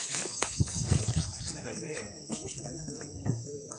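Outdoor field sound: a steady high chirring of insects, with faint men's voices talking in the second half and scattered knocks and low bumps from the plastic pots being handled and emptied.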